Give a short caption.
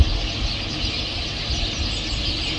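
Outdoor dawn ambience with many small birds chirping faintly.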